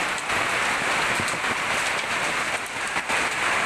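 Hailstorm with heavy rain pelting down: a dense, steady hiss with scattered sharper taps of hailstones striking.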